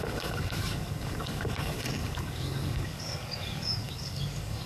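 A few light clicks and taps in the first two seconds as a rubber seal is pressed into the groove of a uPVC frame. After that come faint, short, high bird chirps over a low outdoor rumble.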